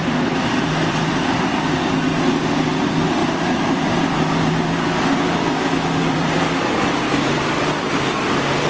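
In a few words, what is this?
truck engine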